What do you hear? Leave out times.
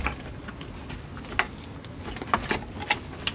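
Dry sticks and firewood knocking and clattering as a bundle is set down and the sticks are laid by hand into a clay fireplace.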